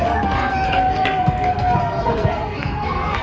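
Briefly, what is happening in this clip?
Distant shouting and calling from young footballers and sideline spectators during play.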